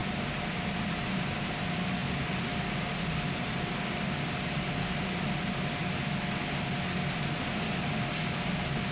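Steady air-handling noise of kitchen ventilation, with a faint steady hum running through it. A single sharp click sounds just after the start.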